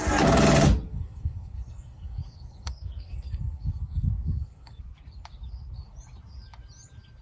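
Atwood truck camper jack's electric motor runs for about a second and a half, getting louder, then cuts out abruptly. The jacks stop after only a moment instead of lowering, an intermittent fault that the owner suspects lies in the activation (on-off) switch of the jack controller.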